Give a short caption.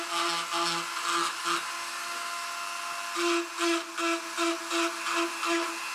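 Dremel rotary tool running steadily with a high whine while its small bit grinds and shapes the leg of a lead toy figure.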